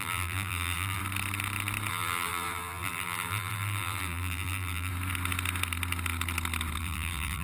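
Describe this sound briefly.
Lambretta cut-down scooter's RB20 two-stroke engine running at speed, its note rising and falling with the throttle.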